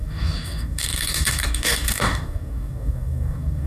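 Thin plastic clamshell wax-melt pack being pried open: a run of crackling plastic clicks about a second in, and a sharper snap a little after two seconds as the lid comes free.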